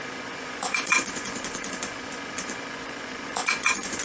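Computer keyboard typing: two short runs of keystrokes, one about half a second in and one near the end, as spaces, asterisks and line breaks are typed into a text editor.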